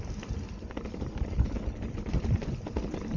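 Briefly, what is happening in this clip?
Mountain bike on a dirt singletrack with wind buffeting the microphone.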